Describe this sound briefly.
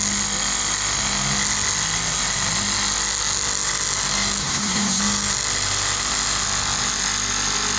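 KM straight-knife cloth cutting machine running steadily with a high-pitched whine, its electric motor driving the upright reciprocating blade through a stack of fabric layers.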